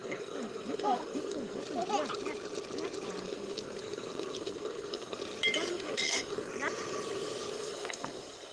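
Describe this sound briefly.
A few faint clicks over near quiet.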